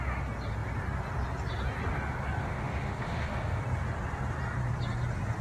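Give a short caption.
Outdoor background.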